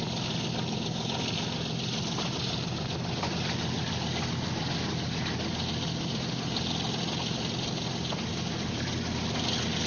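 Passenger train running along the line, heard from inside the carriage as a steady, even rumble.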